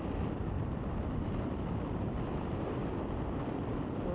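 Strong wind rushing over the microphone of a moving motorcycle, a steady dense noise with the bike's engine and road noise underneath.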